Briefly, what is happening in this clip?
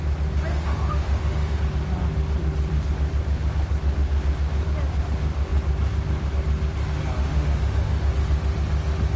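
Motorboat engine running steadily while towing a tube at speed.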